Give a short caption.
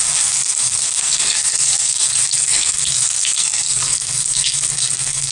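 Shrimp fritter batter frying in hot oil in a wok.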